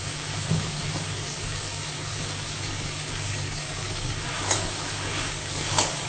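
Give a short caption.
Flat steel spatula scraping and knocking against a metal kadai as diced potatoes and greens are stirred, over a steady sizzle of frying.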